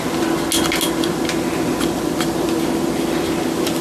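Scattered sharp clicks and light knocks from a ring light's metal telescoping stand pole being handled and extended, over a faint steady hum.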